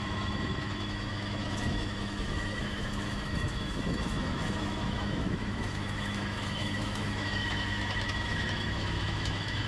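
Motorised sugarcane juice press running with a steady hum.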